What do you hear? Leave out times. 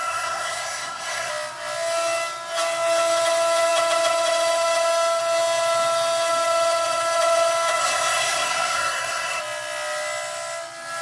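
CNC wood router's spindle whining at a steady high pitch while its bit carves a wooden log turned on the 4-axis rotary device, with a cutting hiss underneath.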